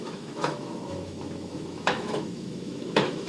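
A sharp knock, then three lighter knocks about a second apart: a frying pan being handled on a gas stove, knocking against the stove as it is lifted and tilted to spread the oil.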